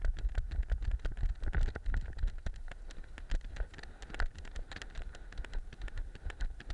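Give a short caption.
Wind rumbling on the microphone of a camera worn by a weimaraner, with a constant stream of scratches and clicks as the dog rolls and walks on sand and shingle.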